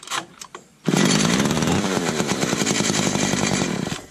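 Stihl 015 chainsaw's two-stroke engine fires about a second in on fuel primed into the carburetor, revs up, runs for about three seconds, then dies. It runs only on the primed fuel and won't draw fuel from the tank, a fuel starvation that the owner puts down to a blocked carburetor.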